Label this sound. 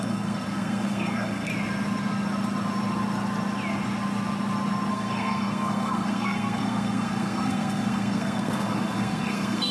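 ambient noise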